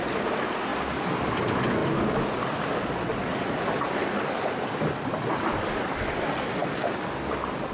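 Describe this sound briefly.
Wind and sea rushing past a sailboat under way, a steady even noise.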